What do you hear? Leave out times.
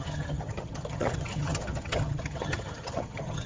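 Low rumble of distant thunder, with scattered raindrops ticking on the car.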